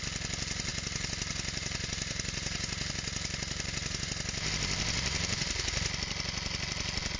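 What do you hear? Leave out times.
Small BSA power unit stationary engine running steadily.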